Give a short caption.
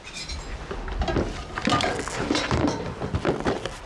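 Small hard objects clinking and clattering as they are handled.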